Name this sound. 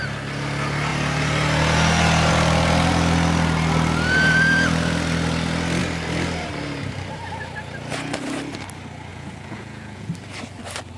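vehicle engine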